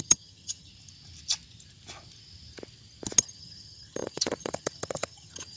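Boiled crab shells being cracked and pulled apart by hand and bitten: separate sharp cracks and crunches, with a quick run of them around four and a half seconds in. A steady high insect chirring carries on underneath.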